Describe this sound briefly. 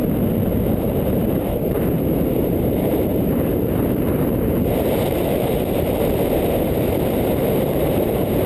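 Steady, loud wind noise from the airstream rushing over the microphone of a head-mounted camera in flight under a paraglider, heaviest in the low end.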